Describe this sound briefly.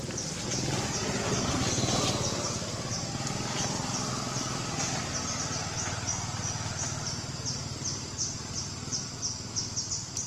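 Outdoor ambience: continuous high-pitched rapid chirping.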